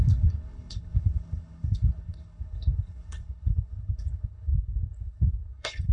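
Close-up eating sounds: chewing with soft low thumps and small wet mouth clicks. A metal spoon clicks and scrapes against the plate, sharpest just before the end as it scoops rice.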